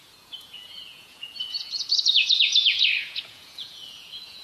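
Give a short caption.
A small songbird singing.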